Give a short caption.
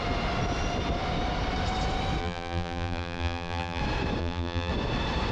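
Electric go-kart's motor whining, its pitch rising and falling again and again as the kart speeds up and slows, over a steady rushing rumble.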